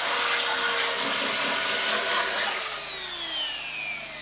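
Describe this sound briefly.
Electric belt sander running against metal: a steady motor whine with a harsh scraping hiss, the pitch sagging now and then under pressure.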